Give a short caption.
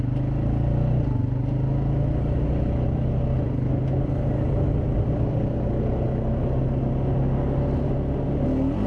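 Honda Rancher ATV's single-cylinder four-stroke engine running under way.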